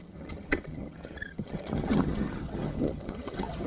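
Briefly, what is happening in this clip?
Crackling and rustling of underbrush and twigs with scattered sharp snaps as an electric dirt bike is eased down a steep, wooded slope.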